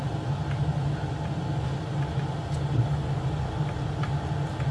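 Hot-air rework station blowing steadily, a constant low hum with an airy hiss, as its hot air melts a hot-melt glue stick; a few faint light clicks.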